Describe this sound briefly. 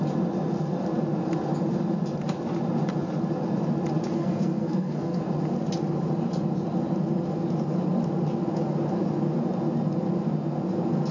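Steady cabin hum inside an Airbus A319 while it taxis, with its jet engines at taxi power and the cabin air system running. A few faint ticks come now and then.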